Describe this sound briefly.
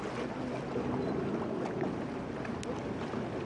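Tour catamaran's diesel engines running low and steady, with wind on the microphone.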